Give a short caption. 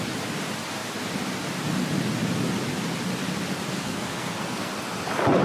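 Thunderstorm: steady heavy rain with thunder rumbling.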